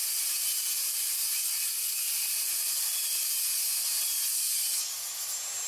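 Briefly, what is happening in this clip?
DeWalt circular saw, mounted in a rip sled, running at full speed and ripping through a board.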